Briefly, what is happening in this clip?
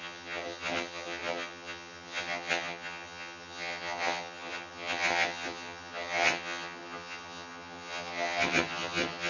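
Shop-built long-based hand router plane cutting wood: quick, repeated scraping strokes as the blade takes fine shavings while the plane is worked back and forth.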